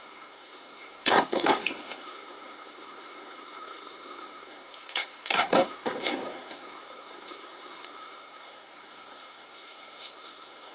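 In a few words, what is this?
wood cutting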